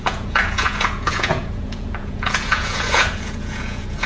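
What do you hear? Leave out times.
Light clicks and taps of a Hershey's cocoa powder container being opened and handled, in small clusters.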